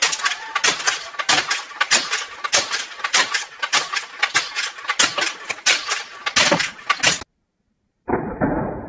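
Rapid fire from a pump-action wooden slingshot crossbow: 5 mm steel balls strike a wooden block held in a metal vise. It makes a fast, irregular run of sharp cracks and knocks, about three a second, that stops suddenly about seven seconds in. After a second of silence comes a muffled thud and hiss as a liquid-filled can target is hit and bursts.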